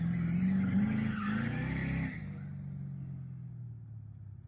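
Ford Mustang SN95's 5.0 V8 revving with its rear tyres squealing in a slide. About two seconds in the squeal stops, and the engine drops to a lower, steady note that fades away.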